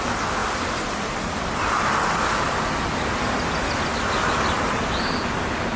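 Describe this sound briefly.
Steady hum of distant town traffic heard from high above, swelling a little a few times, with short bird chirps now and then.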